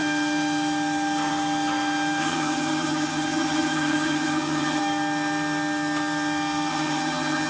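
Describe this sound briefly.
CNC router spindle running at a steady pitch while its bit cuts a groove in a wood sheet, with an even hiss of cutting under the whine.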